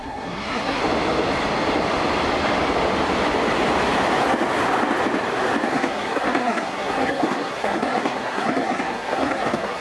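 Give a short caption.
JR Freight M250 Super Rail Cargo electric freight train passing at speed, its container wagons' wheels clattering over the rail joints.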